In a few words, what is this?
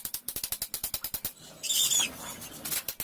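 ratchet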